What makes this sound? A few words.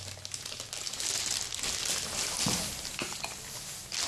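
plastic bag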